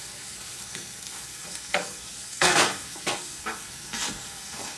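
Chopped peppers and onion frying in a pan, a steady sizzle, with a few scrapes and knocks of the wooden spoon against the pan in the middle, the loudest about two and a half seconds in.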